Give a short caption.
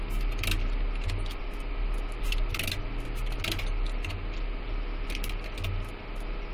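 Scattered, irregular clicks of a computer keyboard and mouse over a low, steady electrical hum.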